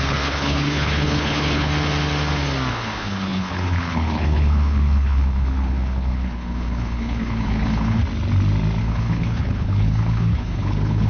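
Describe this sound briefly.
1958 Johnson 18 hp FD-12 two-stroke twin outboard running in gear at full throttle, cold after a fresh carburetor rebuild, while the high-speed needle is leaned out. The revs climb and hold, dip briefly.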